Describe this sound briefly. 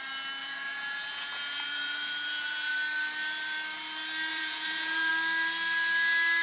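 Small 3.7 volt coreless motor in a toy water-jet boat running with a steady whine. Its pitch rises slowly and evenly as the 10 farad supercapacitor wired across it charges from a battery pack, the motor speeding up with the voltage.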